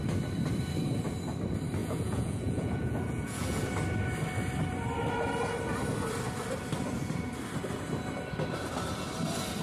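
Passenger express train running, heard from on board: a steady rumble and clatter of the coaches' wheels on the rails.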